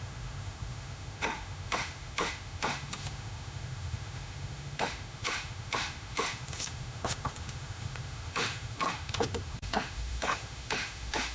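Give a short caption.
Hammer striking a wood chisel, chopping a mortise into a solid timber beam: sharp knocks at uneven intervals.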